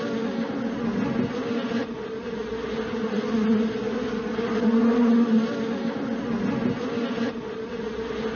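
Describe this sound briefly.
A mass of honeybees at their nest buzzing.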